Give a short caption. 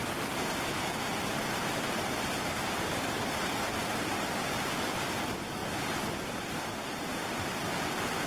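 Waterfall whitewater cascading over rocks.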